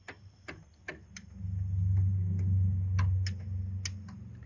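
Hand ratchet wrench clicking in short, uneven strokes on bolts of a truck's diesel engine. A low vehicle rumble swells about one and a half seconds in and fades a couple of seconds later.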